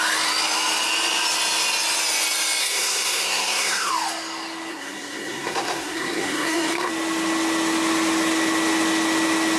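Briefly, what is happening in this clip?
Wooden blocks knocking and clicking as they are handled.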